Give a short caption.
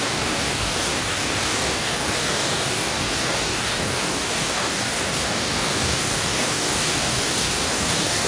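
Waterfall.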